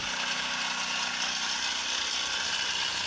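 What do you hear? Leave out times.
Small propane-fuelled engine fitted with a GEET fuel processor idling steadily.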